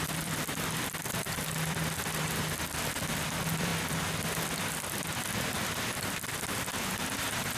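Wood fire burning in a square metal fire pit, freshly stoked, crackling with many small pops over a steady rush of flame.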